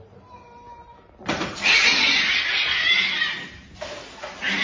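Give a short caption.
Two kittens squabbling.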